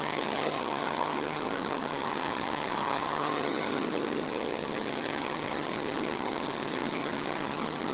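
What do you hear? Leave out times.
Steady rushing noise of riding a bicycle beside a road: wind on the microphone mixed with passing car traffic.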